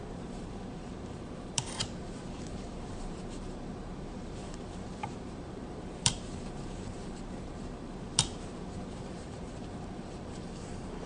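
Aluminium crochet hook working yarn: a few light, sharp clicks a couple of seconds apart over a faint steady hiss.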